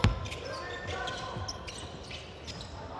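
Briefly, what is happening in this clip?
Live basketball court sound.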